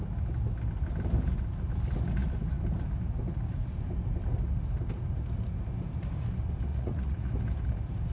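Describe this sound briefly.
Cabin noise of an Italo high-speed train running at speed, heard from inside the carriage: a steady low rumble.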